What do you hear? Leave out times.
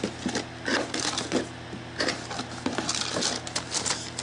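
Paper receipt being handled and unfolded: irregular rustling and crinkling in quick short crackles, over a steady low hum.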